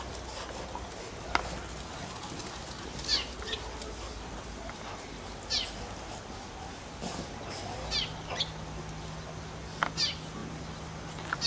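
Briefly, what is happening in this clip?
Shar-Pei puppies whimpering and squeaking: short, high, falling cries, about eight or nine of them, scattered through the clip.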